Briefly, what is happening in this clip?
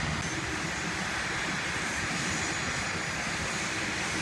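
Engines of business jets taxiing.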